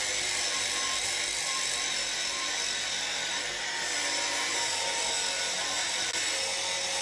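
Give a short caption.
Angle grinder cutting through a metal bar, running steadily under load with a high whine.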